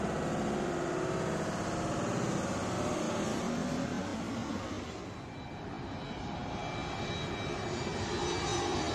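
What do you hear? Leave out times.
Jet engines of a twin-engine airliner on final approach with landing gear down, passing low overhead: a loud steady rumble with a thin whine.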